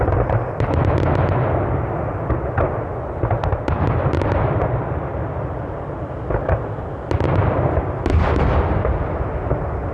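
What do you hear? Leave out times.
Aerial firework shells bursting in rapid succession, dozens of sharp bangs and deep booms overlapping with their echoes.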